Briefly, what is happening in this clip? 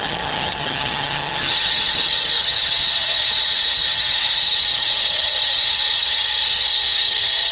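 Vintage Korvettes (Frigid) 20-inch box fan with four metal blades running steadily: an airy rush over a buzzy motor hum, which the owner puts down to motor windings that probably need re-varnishing.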